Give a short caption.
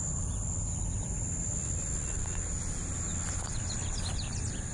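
Rural ambience with a steady high-pitched insect drone and a few bird chirps.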